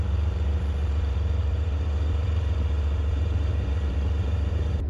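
Gepard anti-aircraft tank's diesel engine running steadily, a deep even rumble. The hiss above it drops away near the end.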